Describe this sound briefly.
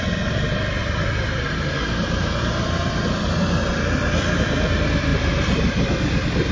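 Can-Am 6x6 ATV's V-twin engine running steadily under load as the machine works through river water, its pitch drifting slightly up and down, with water churning around the hull.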